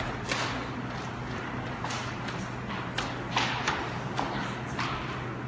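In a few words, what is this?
knocking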